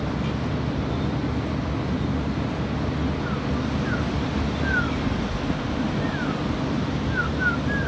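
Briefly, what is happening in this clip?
Steady low rush of ocean surf and wind on the microphone.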